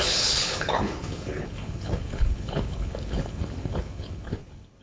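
A bite into a mini pan pizza, a crackly crunch at the start, followed by chewing with small irregular crunches that fade out near the end.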